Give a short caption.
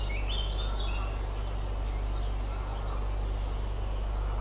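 Several small songbirds singing in short, repeated phrases, one after another, over a steady low hum of background noise.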